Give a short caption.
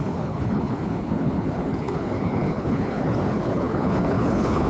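Steady low rumble of an Airbus A350's Rolls-Royce Trent XWB jet engines as the airliner flies low toward and past, landing gear down.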